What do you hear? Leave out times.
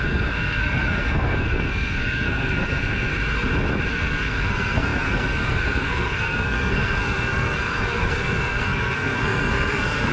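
Heritage steam train running slowly, heard from a camera mounted on it: a steady low rumble with a constant hiss above it.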